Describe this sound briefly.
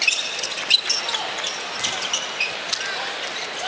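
Handball bouncing and players moving on an indoor court, with arena crowd noise behind.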